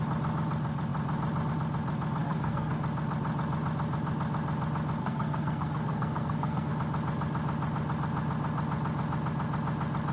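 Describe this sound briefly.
Detroit Diesel two-stroke diesel of a GM 4104 bus idling just after a cold start.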